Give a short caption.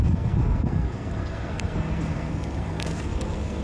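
Steady low engine hum of an idling car.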